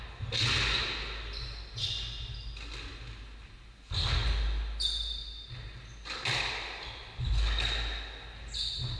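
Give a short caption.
Squash rally.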